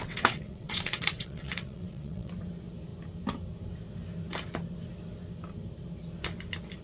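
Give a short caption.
Small hard clicks and rattles of wax seal beads being picked out of plastic storage trays and dropped into a silicone mat.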